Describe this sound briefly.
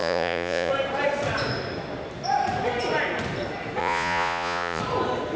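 Basketball game sounds in a large, echoing gym: a basketball dribbling and bouncing on the hardwood court among players' and spectators' indistinct shouts and calls.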